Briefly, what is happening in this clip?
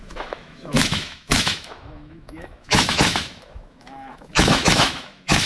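Gunshots in quick irregular strings and pairs, the later ones from a Mossberg 930 semi-automatic 12-gauge shotgun fired at steel and clay targets.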